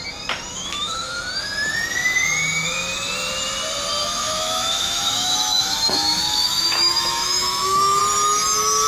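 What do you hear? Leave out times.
T-Motor F40 Pro II 2400KV brushless drone motor spinning up under a slow automated throttle ramp for a KV measurement: a whine that climbs steadily in pitch and grows louder, with a few sharp clicks along the way.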